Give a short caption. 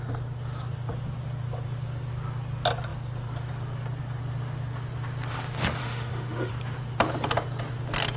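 Socket ratchet wrench clicking as it drives lag screws down into a wooden bench top.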